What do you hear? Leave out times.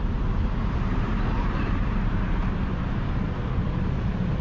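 Street traffic noise: a steady low rumble of passing cars.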